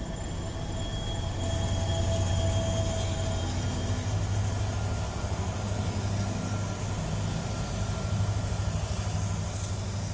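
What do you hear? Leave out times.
Diesel freight locomotives passing close by.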